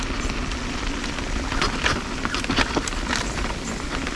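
Intense M16 mountain bike rolling over dirt and gravel: wind rumble on the helmet-camera microphone, tyre noise and scattered clicks and rattles from the bike and loose stones.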